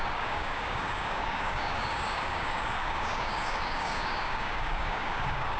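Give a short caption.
Woodland background: a steady hiss.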